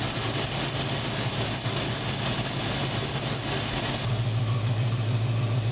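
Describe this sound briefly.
Ford V8 in a classic Mustang idling steadily during an ignition timing check.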